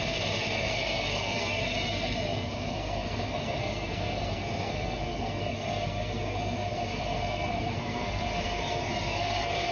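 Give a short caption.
Queensland Rail EMU electric train running, heard from inside the passenger car: steady rail and running noise with a low hum.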